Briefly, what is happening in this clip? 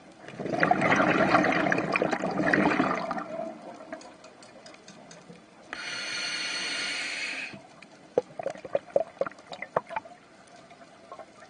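Scuba diver breathing through a regulator underwater, three slow breaths.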